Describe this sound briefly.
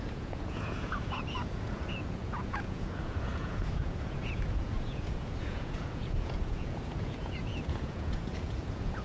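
A small flock of chickens softly clucking and peeping in short, scattered calls.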